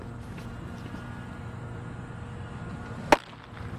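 A single sharp, loud pop about three seconds in: a pitched baseball smacking into the catcher's leather mitt.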